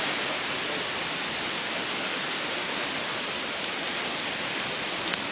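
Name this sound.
wind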